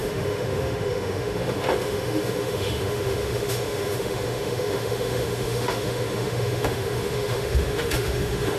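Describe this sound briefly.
Plastic PC monitor being handled, turned over and set down on a foam mat: a few short knocks and clicks of its casing over a steady background hum.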